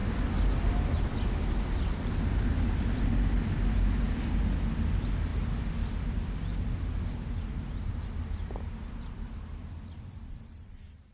Weimar, Deutschland - nordOstPunkt
SeaM (Studio fuer elektroakustische Musik) klangorte - nordPunkt